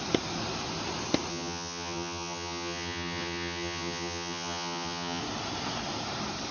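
Waterfall rushing: a steady hiss of falling water that grows louder near the end. Two sharp clicks come about half a second and a second in.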